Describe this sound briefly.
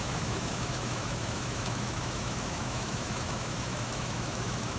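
Steady rain falling during a thunderstorm.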